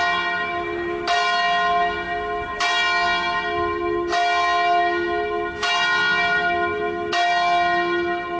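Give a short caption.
Church bells swung and rung.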